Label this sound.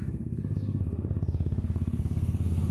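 motorcycle engine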